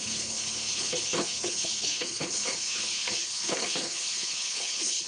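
Masala paste frying in oil in a non-stick pan: a steady sizzle, with a spatula stirring and scraping it across the pan in quick repeated strokes.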